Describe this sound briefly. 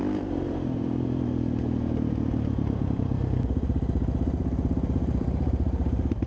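Sport quad (ATV) engine running under load on a dirt track, its pitch rising and falling repeatedly as the rider opens and closes the throttle and changes gear.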